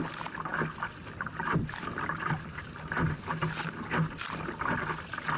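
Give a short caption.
Choppy waves slapping and splashing against the bow of a kayak under way, in an irregular, unbroken run of splashes.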